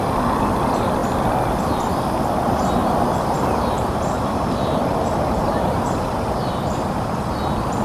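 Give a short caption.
Shallow river water running and babbling over rocks in a steady wash, with faint high-pitched ticks through the first two-thirds.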